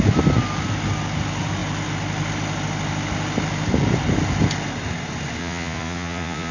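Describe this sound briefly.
Strong wind blowing through trees, with several louder gusts buffeting the microphone. Under it runs a steady low mechanical hum.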